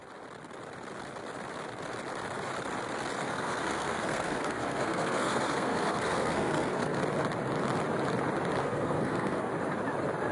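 Steady rushing road and wind noise from a vehicle travelling at highway speed, fading in over the first few seconds and then holding even.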